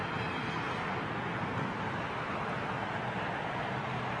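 Steady outdoor airport ambience: a continuous, even roar of distant jet engines and ground noise with no single event standing out.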